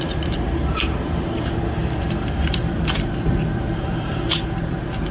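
Small sharp clicks and ticks of a die-cast toy car's metal and plastic parts being handled and pried apart, a few scattered clicks with the loudest about half a second in.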